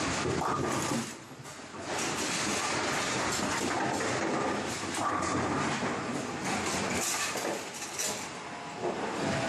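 AMF 82-70 bowling pinspotter running through its cycle: a continuous metal clatter and rattle of its moving mechanism and pins. It dips quieter twice, and a steady whine joins near the end.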